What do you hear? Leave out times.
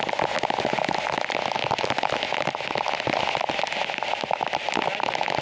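Heavy rain pouring down.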